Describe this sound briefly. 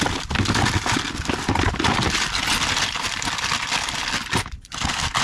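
A clear plastic bag crinkling and rustling as it is handled, among parts in a plastic storage box, with irregular light knocks and clicks.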